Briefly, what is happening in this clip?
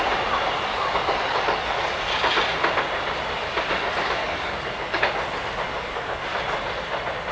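Sanyo Shinkansen train moving away, its rumble fading steadily.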